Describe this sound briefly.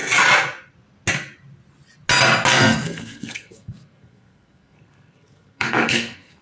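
A utensil scraping and knocking against a cooking pot in quick, repeated strokes as food is scooped out onto a wooden board to cool.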